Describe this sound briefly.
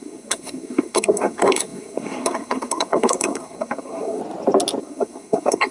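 Irregular clicks and clinks of small hard parts being handled and set down.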